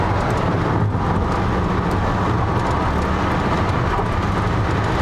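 BMW Z4 at speed heard from inside its cabin: engine, tyre and wind noise running loud and steady, with no clear change in revs.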